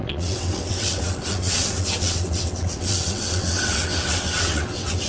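Quadruped robot dog's servo-driven legs working to right it after a fall: a series of short scrapes and scuffs as its feet and body rub on the rubber floor mat, with a faint servo whine about three and a half seconds in.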